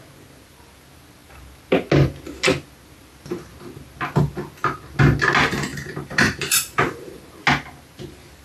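Sharp plastic clicks and knocks as the two halves of a toy sewing machine's plastic housing are handled and pulled apart. The clicks come in an irregular scatter from about one and a half seconds in to near the end.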